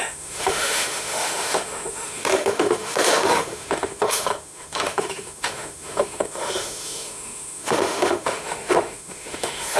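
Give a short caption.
A marker pen drawn in several short scratching strokes across an LCD monitor's screen along a steel square, with the square shifted between strokes. A steady high insect drone runs underneath.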